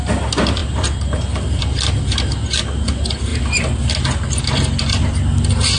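Small metallic clicks and taps from hands handling and fitting parts on a brush cutter engine, with one sharper knock about three and a half seconds in.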